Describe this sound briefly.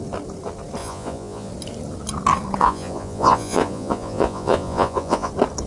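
Close-miked ASMR eating: a person biting and chewing a dry, crumbly, powdery block, with a dense run of sharp crunches and crackles.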